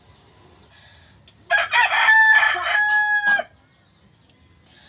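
A rooster crowing once, about two seconds long, ending on a long held note. A faint puff of breath blown onto the kindling of a wood fire comes just before it.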